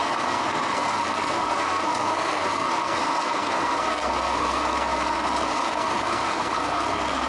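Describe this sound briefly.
Electric food processor running steadily with a whine, blending a creamy cheesecake filling of condensed milk and lemon juice until it is smooth and free of lumps.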